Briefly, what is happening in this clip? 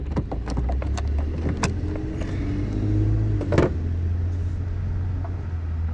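Hand tools on a car battery: scattered ratchet clicks and metal clinks of a socket wrench working the battery hold-down and terminal bolts.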